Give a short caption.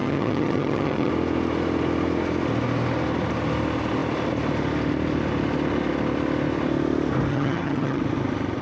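KTM 350 EXC single-cylinder four-stroke dirt-bike engine running steadily under way.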